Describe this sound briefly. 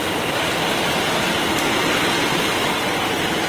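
Heavy rain pouring down steadily, a continuous even hiss that neither stops nor changes much.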